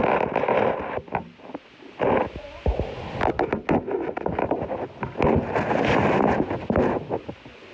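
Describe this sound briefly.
Handling noise from a phone being moved about and held against the body: irregular knocks and clicks with bursts of rubbing and scraping on the microphone.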